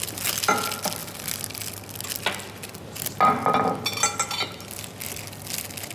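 Soft plastic-bag crinkling and handling noise as crumbly cheese is pressed onto breaded chicken escalopes in a stainless-steel pan, with two short metallic clinks against the pan. The louder clink comes about three seconds in.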